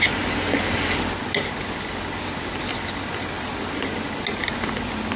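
A few light clicks and taps as a craft knife and a sheet of polymer clay are handled on a hard work surface, the sharpest about a second in.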